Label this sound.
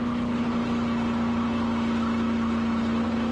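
truck engine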